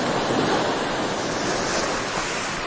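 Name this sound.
waves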